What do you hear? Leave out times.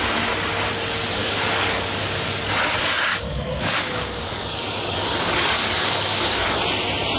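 Numatic Hetty cylinder vacuum cleaner running, its bare metal wand sucking loose beads off a carpet: a steady rushing hiss over a faint motor hum, surging and easing as the wand is pushed through the beads and lifted.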